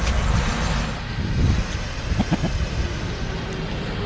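A small hatchback car's engine running as it drives off, under a heavy low rumble of wind on the microphone.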